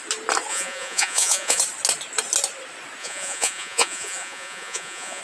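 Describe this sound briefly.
Metal clinking and scraping of an aluminium stovetop moka pot being handled and twisted apart or together by hand.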